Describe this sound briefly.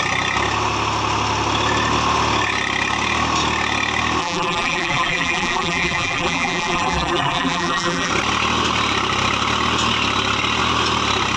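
Swaraj 735 FE tractor's three-cylinder diesel engine running steadily under heavy load as it pulls a loaded trolley through soft mud.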